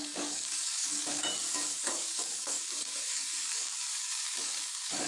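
Onion and spice pastes frying in hot mustard oil in a metal kadai: a steady sizzle, with a metal spatula scraping and stirring against the pan about twice a second.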